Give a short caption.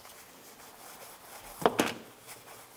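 Paper towel rubbing and scrubbing on a boiler damper housing in quick strokes.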